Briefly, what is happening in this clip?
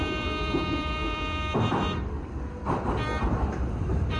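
Odakyu 1000-series electric train running, heard from inside the driver's cab: a steady rumble of wheels and motors.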